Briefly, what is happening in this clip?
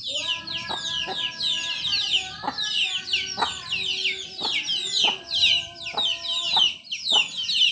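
A brood of chicks peeping without pause, many quick, high, falling peeps overlapping, with lower clucking from the hen among them.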